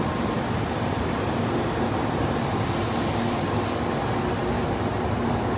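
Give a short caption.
Kyushu Shinkansen 800 series train pulling out of the station with its cars passing close by: a steady rolling rumble carrying a few steady humming tones.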